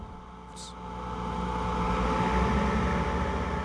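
M1128 Stryker Mobile Gun System, an eight-wheeled armored vehicle, driving past: its diesel engine running with tyre noise, growing louder to a peak about two and a half seconds in as it comes close, then easing slightly.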